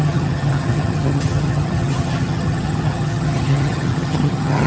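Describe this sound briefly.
A steady low rumble and hiss like a running vehicle.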